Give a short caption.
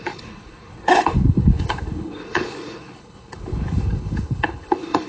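Handling noises: scattered clicks, taps and soft thumps of a clear plastic cup and a ballpoint pen knocking and scraping against a glass-fronted tarantula enclosure.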